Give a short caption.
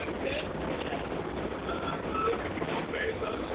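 Steady hiss of the open audio feed from the New Shepard crew capsule, with faint crew voices.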